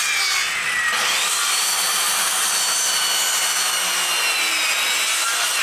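Corded circular saw with a freshly changed blade running and cutting through a wooden board, its high motor whine sagging slowly in pitch under the load of the cut. It stops abruptly at the end.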